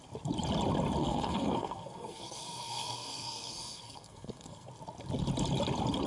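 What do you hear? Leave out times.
Underwater scuba regulator breathing.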